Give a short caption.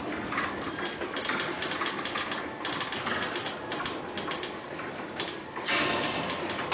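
Ryobi One+ garage door opener, running on a 1.5 Ah 18 V battery, closing the garage door.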